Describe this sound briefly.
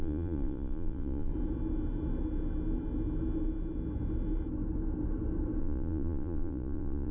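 New Holland TX66 combine harvester running steadily at working load while cutting wheat and unloading grain through its auger.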